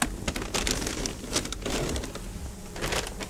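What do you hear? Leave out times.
Rustling and crinkling of an insulated delivery backpack's plastic-coated shell and foil lining as it is opened, with a paper carrier bag being packed inside.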